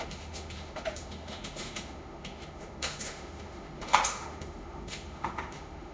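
Light scattered clicks and rattles of plastic and metal fittings as a grow light's adjustable hanging rope and clips are handled. The loudest click comes about three and a half seconds in.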